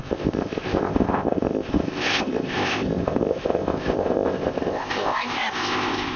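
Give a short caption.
Stiga walk-behind lawn mower's engine running steadily while mowing grass, with wind buffeting the microphone.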